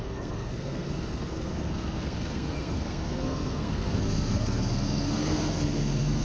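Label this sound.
motor vehicle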